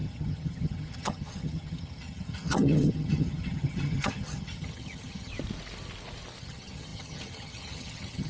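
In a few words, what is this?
chopping and frying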